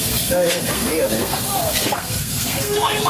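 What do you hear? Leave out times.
People talking, their voices overlapping, over a steady hissing background noise.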